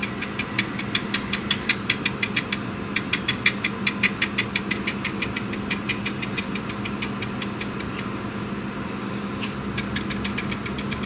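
Light, quick ticks of a stiff round stippling brush dabbing weathering paint onto a plastic scale-model wing, several taps a second, pausing briefly about two-thirds of the way in before starting again, over a faint steady hum.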